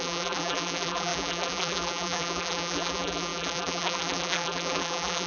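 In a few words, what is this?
rain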